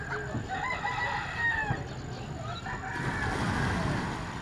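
A rooster crowing once about a second in, a long held call lasting about a second. Just after three seconds a rushing noise sets in suddenly, swells, then fades out before the end.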